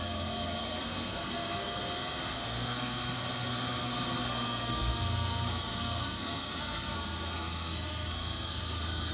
Sound effects > Other mechanisms, engines, machines
Lenovo ThinkPad P15 Loud Fan Noise
Fan noise coming from Lenovo ThinkPad P15 Gen 1. Over time, fans have suddenly become noisy likely (in part) due to the buildup of dust and debris, which can cause the fan to become unbalanced and rattle, which results in this characteristic buzzing sound which is even more noticeable under high load. The fans producing noise in this clip: - GPU Fan: MG75090V1-C192-S9A - CPU Fan: MG75090V1-C195-S9A